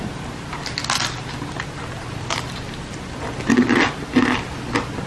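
Biting into and chewing a crispy air-fried frozen dumpling: separate crunches about half a second in and again a little later, then a louder cluster of crunching and chewing near the end.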